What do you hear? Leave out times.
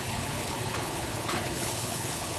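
Street traffic rumbling steadily, with battered food sizzling and bubbling in a large deep-fat fryer.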